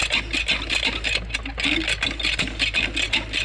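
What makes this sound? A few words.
diesel engine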